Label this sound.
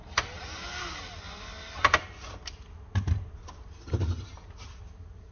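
cordless drill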